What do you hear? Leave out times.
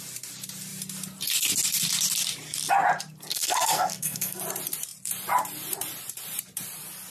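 Aerosol can of black spray paint sprayed in separate hissing bursts.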